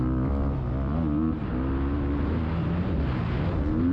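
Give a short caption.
Motocross bike engine revving up and dropping off again and again as it is ridden hard around the track.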